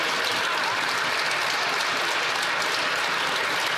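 Members of Parliament applauding in the House of Commons chamber: a steady, dense spread of clapping from many hands.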